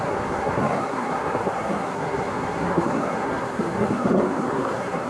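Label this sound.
RC jet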